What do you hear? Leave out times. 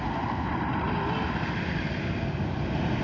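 Raven, a Custom Coasters International wooden roller coaster, with its train running on the wooden track.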